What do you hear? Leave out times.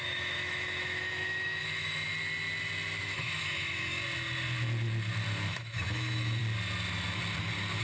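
A 1965 BTM Cheetah roadster's Chevrolet small-block V8 running hard at racing speed, heard from inside the open cockpit. Its pitch falls and rises several times as the car goes through the corners.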